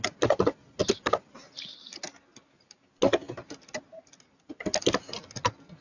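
Computer keyboard typing: three quick runs of keystrokes with short pauses between them.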